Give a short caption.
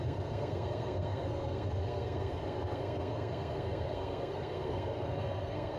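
A mudflow torrent of muddy water and debris rushing down a street: a steady, low rumbling rush without break, heard re-recorded from a screen's speaker.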